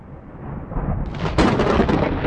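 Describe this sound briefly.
A long thunderclap.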